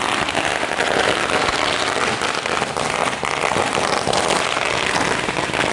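Firecrackers going off on the road in a rapid, unbroken crackle of sharp bangs.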